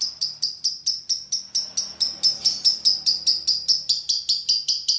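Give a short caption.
Lovebird singing a long, unbroken ngekek chatter, high-pitched and rapid.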